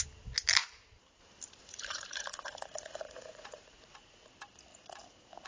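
An IPA can cracking open with two short, sharp hisses near the start, then the beer poured from the can into a glass mug: a gurgling pour with a slowly falling tone, then small ticks and fizzing from the foam.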